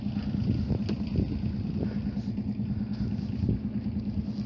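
A sailboat's auxiliary engine idling, a steady low hum with a fast even pulse.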